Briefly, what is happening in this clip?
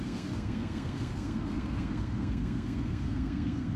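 Steady low rumble of outdoor background noise with no distinct events, turned up loud.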